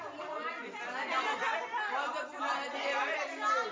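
Several voices talking over one another: classroom chatter.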